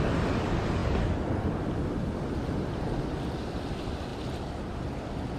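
Wind buffeting the microphone over surf washing against the jetty rocks: a steady rushing noise with a low rumble that eases a little after about a second and a half.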